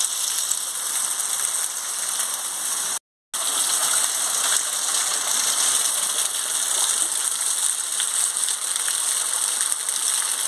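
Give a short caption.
Heavy rain falling steadily, with rainwater pouring off the roof edge.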